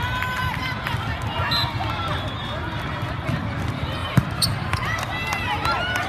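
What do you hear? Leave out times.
Volleyball rally on an indoor sport court: many short rising-and-falling squeaks of players' shoes on the court surface.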